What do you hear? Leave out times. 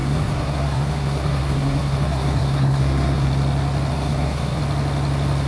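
Engine-driven sawmill band saw running steadily while it cuts lengthwise through a large hardwood slab fed on a carriage.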